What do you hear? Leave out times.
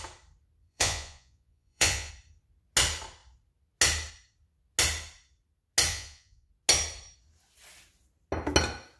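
Hammer blows on a 36 mm socket and extension used as a seal driver, tapping a new driver-side axle seal into a Honda L3 transmission case to seat it flush.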